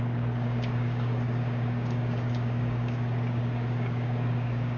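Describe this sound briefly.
A steady low hum, unchanging throughout, with a few faint short clicks and taps scattered over it.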